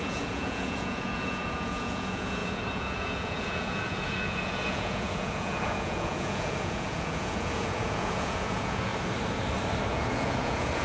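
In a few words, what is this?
jet engine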